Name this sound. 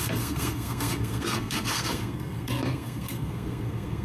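bread knife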